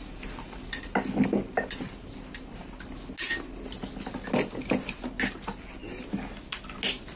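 A metal spoon clinking and scraping against glass bowls of cut fruit, in a scattered series of short, sharp clinks.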